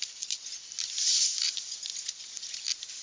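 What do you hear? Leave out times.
Cardboard being handled and shifted close up: rustling and scraping with scattered sharp clicks and light knocks.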